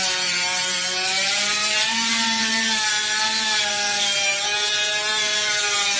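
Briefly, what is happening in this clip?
Pneumatic cut-off tool with a small abrasive disc whining as it cuts through a car's front fender, its pitch wavering as the load changes.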